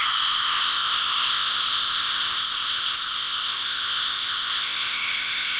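Dense chorus of frogs calling at night, a steady high-pitched wall of sound. A single steady trill in the chorus stops just after the start and comes back near the end.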